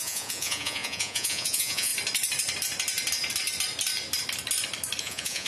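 Bicycle freewheel ratchet clicking rapidly and continuously as the drivetrain is turned by hand.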